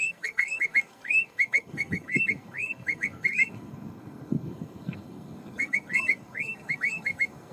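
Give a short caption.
Bokmakierie singing.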